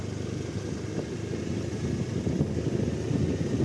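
A motorcycle riding along at a steady pace, its engine a low rumble mixed with wind buffeting on the microphone.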